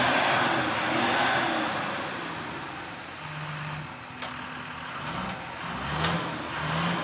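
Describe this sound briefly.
Heavy diesel engines of a JCB backhoe loader and a Tata truck revving under load as the loader pushes the truck stuck in mud, the engine pitch rising and falling over and over.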